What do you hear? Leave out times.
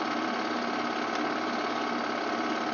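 Film projector running steadily, its mechanism giving a constant whirring clatter.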